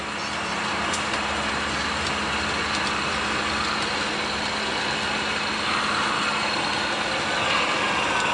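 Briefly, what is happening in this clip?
Steady diesel engine drone from model diesel trains running on a model railroad layout.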